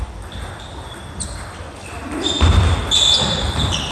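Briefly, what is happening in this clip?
Sports shoes squeaking on a wooden gym floor, short high squeaks.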